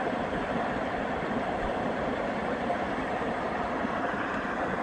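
Car wash air dryers blowing, a steady loud rushing noise with no breaks.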